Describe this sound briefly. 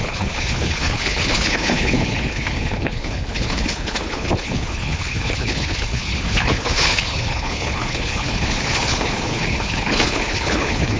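Wind buffeting the microphone of a camera riding along on a mountain bike, with the bike clattering and rattling over rough trail.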